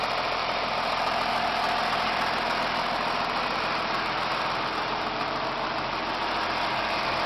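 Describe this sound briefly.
John Deere 4440 tractor's six-cylinder turbocharged diesel engine idling steadily.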